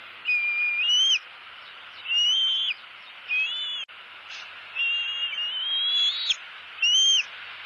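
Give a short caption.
Bald eagle calling.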